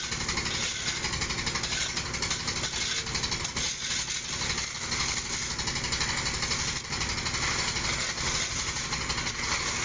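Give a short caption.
A pump engine running steadily under a constant rush of gravel and water pouring from a pipe onto a gravel pile, with shovels scraping through the stones.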